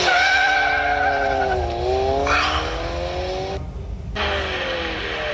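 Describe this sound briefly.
Film soundtrack of a car chase: the white Lotus Esprit S1's engine revving, its pitch sweeping up and down, with a brief tyre squeal.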